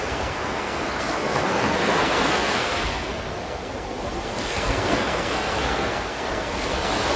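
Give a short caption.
Small sea waves breaking and washing up a sandy beach.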